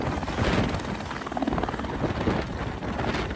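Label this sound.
helicopter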